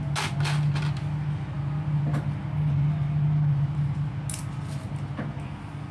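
Plastic Lego pieces clicking and rattling as they are handled and pressed together: a few scattered sharp clicks, the loudest about half a second in, over a steady low hum.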